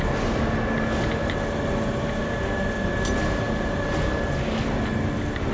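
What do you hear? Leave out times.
Fire truck's engine and pump running steadily, a constant mechanical drone, with a few short sharp knocks during it.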